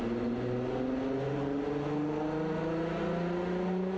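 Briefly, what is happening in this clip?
Turbocharged 3.0-litre VR6 engine of a Golf 4 R32, heard from inside the cabin, pulling under load in one gear.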